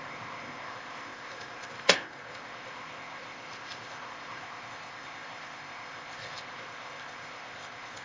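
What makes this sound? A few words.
oven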